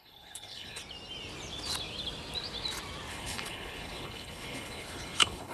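Garden ambience with birds singing, after a short silence. Near the end, one sharp knock of a knife cutting down onto a wooden chopping board.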